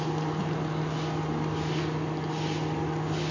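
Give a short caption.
Gulab jamun dough balls deep-frying in hot oil in a steel pan: a steady sizzle of bubbling oil over a steady low hum.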